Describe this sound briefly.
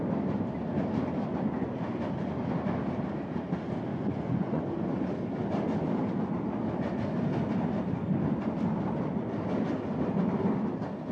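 Intermodal freight train's container wagons rolling past, a steady rumble of wheels with repeated clacks over the rail joints.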